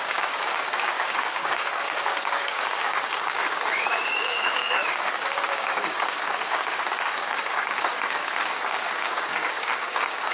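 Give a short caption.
A large room of people applauding together in sustained clapping that keeps on at an even level throughout.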